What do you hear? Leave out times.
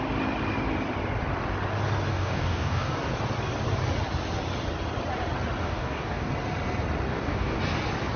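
City street traffic: vehicles running past with a steady low engine hum.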